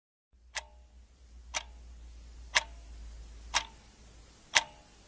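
A clock ticking steadily, about once a second, six ticks starting about half a second in, over a faint low hum.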